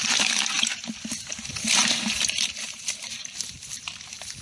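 Wet sloshing and splashing from a bucket of live frogs in muddy water, with louder bursts near the start and about two seconds in.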